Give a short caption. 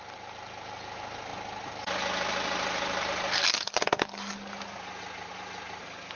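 Car tyres rolling over plastic toy vehicles and crushing them.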